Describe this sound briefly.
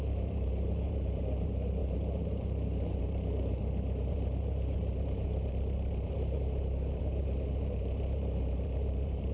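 Cessna 152's four-cylinder Lycoming piston engine and propeller running steadily at low power, heard from inside the cabin as an even, loud low hum.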